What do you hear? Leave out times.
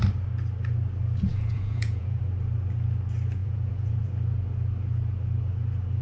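Scattered light clicks and taps of metal and plastic spinning-reel parts being handled and fitted back together.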